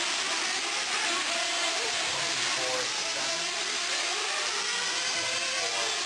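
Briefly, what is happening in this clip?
Several 1/8-scale nitro truggy engines running at once, their high buzzing notes overlapping in a continuous din that keeps rising and falling as they rev up and ease off.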